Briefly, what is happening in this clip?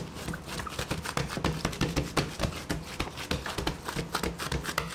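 Gloved fingertips pressing and patting oiled pizza dough out across a large pizza pan.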